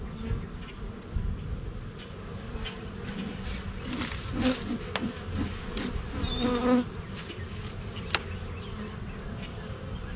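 Honeybees buzzing around an open hive, a steady hum. A louder buzz swells for about a second around six and a half seconds in, and a single sharp click follows shortly after.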